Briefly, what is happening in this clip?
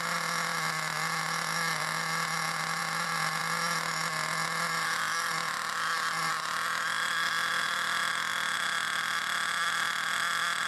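Ansmann BigBlock .28 two-stroke nitro glow engine running steadily while being broken in on its first tank of fuel.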